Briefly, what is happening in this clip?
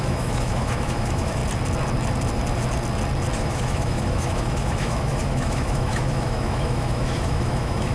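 A person chewing a mouthful of rehydrated ramen meat, with a few faint clicks of chopsticks, over a steady low room hum.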